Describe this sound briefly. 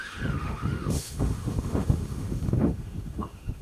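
Wind buffeting the microphone in strong, irregular gusts, with scattered knocks from the boat.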